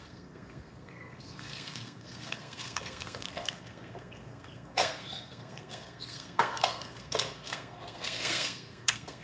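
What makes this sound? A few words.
pencil on paper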